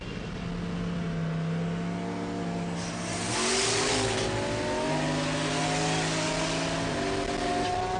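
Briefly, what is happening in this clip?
Turbocharged 402 cubic-inch LS V8 of a Chevy pickup pulling hard at full throttle, heard from inside the cab, its pitch climbing in steps as it accelerates.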